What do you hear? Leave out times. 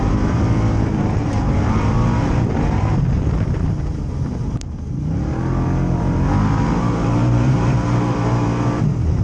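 Side-by-side UTV engine running hard on a dirt track, its pitch climbing with throttle and dropping back several times as the driver lifts off.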